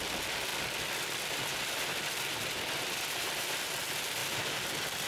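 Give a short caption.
Heavy rain hitting a car's roof and windshield, heard from inside the car.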